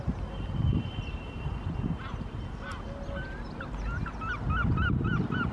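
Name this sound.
bird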